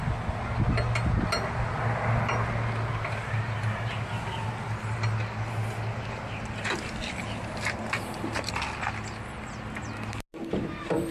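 Scattered light clicks and clinks of hand work on metal fittings while an old battery is being taken out of a machine's battery compartment, over a steady low hum. Near the end the sound cuts out briefly and comes back with a different steady tone.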